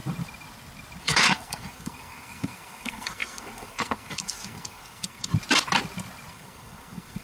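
Light clicks and two louder metallic clatters, about one and a half seconds in and near six seconds in, from metal fly-tying tools being handled at the vise.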